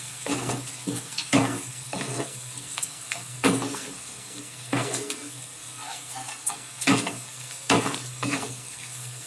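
Diced onion sizzling in hot oil in a non-stick kadai while a wooden spatula stirs it, scraping and tapping against the pan every second or so. The onion is being fried toward light brown.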